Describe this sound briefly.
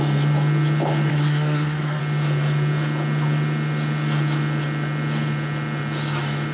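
A steady low mains hum, with faint scattered clicks and taps of wood on wood as turned wooden spindles are worked into the drilled holes of a wooden rail during a dry fit.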